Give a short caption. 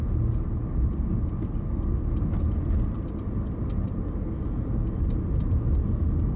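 Car driving on city streets: a steady low rumble of engine and road noise, broken by scattered sharp knocks and rattles from bumps.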